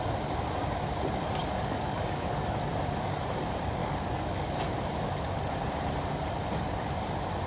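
De Havilland Canada Dash 7's four turboprop engines running, a steady, even drone with a deep rumble and a strong midrange hum. Two faint ticks sit on top, about a second in and again about four and a half seconds in.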